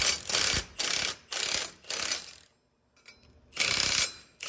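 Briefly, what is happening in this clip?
Cordless impact wrench hammering in short bursts, tightening the nuts on a hub puller tool.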